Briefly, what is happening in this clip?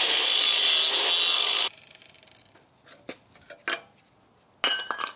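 Corded angle grinder with a cut-off wheel cutting through the steel spring perches on a rusty rear axle housing.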